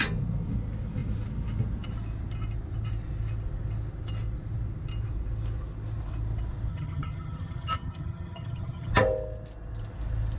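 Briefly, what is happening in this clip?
Steel rigging chain clinking and rattling as it is handled.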